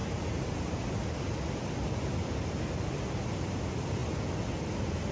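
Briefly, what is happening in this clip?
Steady, even rush of water flowing from a dam, unchanging throughout.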